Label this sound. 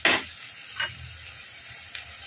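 stirring pan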